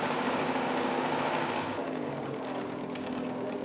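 Electric sewing machines running at speed, stitching. About two seconds in, the sound changes to a lighter, fast, even needle clatter over a steady hum.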